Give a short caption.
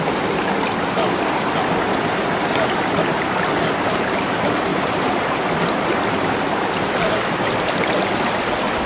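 Small rocky creek flowing over and between boulders: a steady rush of running water with small splashes.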